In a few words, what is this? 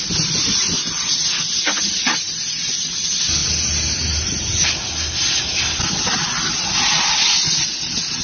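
hiss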